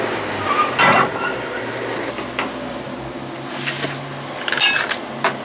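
Metal clatter as fried onions and oil are tipped from a frying pan into a small metal mesh strainer: a loud knock and scrape about half a second in, then a cluster of clinks and taps in the last two seconds.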